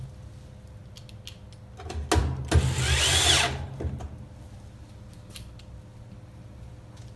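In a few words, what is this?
cordless drill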